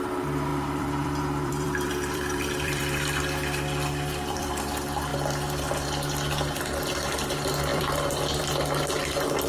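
Water pouring in a stream into a stainless steel saucepan, splashing on the metal and into the filling pan, a little louder near the end. A steady low hum runs underneath from just after the start.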